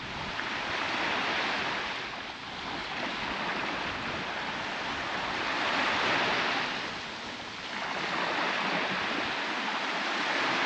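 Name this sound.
sea waves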